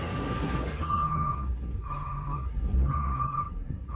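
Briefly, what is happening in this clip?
GMC short school bus with its engine running as it backs up.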